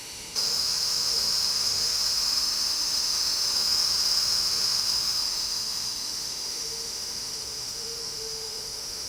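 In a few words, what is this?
insects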